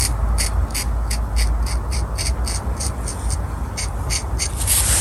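Paint marker scratching on a steel crankshaft gear in quick short strokes, about four a second, over a low steady hum.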